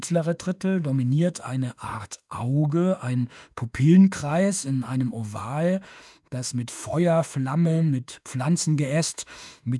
boizenburg (elbe) - rudolf-tarnow-schule
Produktion: Deutschlandradio Kultur/Norddeutscher Rundfunk 2009
Boizenburg, Germany